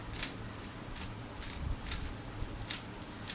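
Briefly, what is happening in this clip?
3x3 Rubik's speedcube being scrambled by hand: a dozen or so quick, irregularly spaced plastic clicks as its layers are turned.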